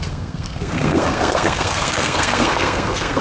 鎮海村, Baisha Township - On the bank
On the bank, Waves and tides, Aircraft flying through
Zoom H6 + Rode NT4
Penghu County, Baisha Township, 22 October 2014, ~10:00